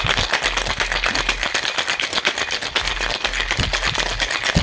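Ice cubes rattling rapidly inside a Boston shaker (metal tin with a glass) during a hard shake with ice to chill the cocktail mix. The rattle stops suddenly just before the end.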